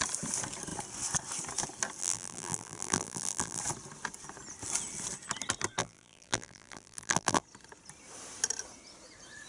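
Tent fabric rustling and tent poles clicking and knocking as the pole ends are worked into the tent's corner fittings, with a cluster of sharp clicks around five and a half to seven seconds in. Birds chirp faintly near the end.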